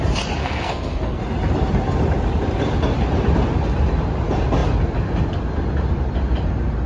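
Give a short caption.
New York City 1-train R62A subway cars running on elevated steel track.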